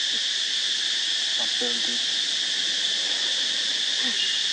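Steady, high-pitched drone of an insect chorus in the trees, with a few faint, short vocal sounds now and then.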